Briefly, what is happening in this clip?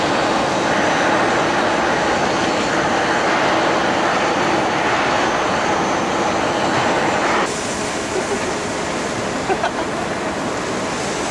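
Steady rushing rumble of a yacht's cradle rolling down a marine railway into the water.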